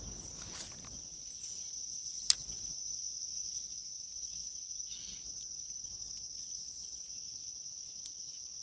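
Insects trilling in a steady, high, unbroken chorus, with a single sharp click about two and a half seconds in.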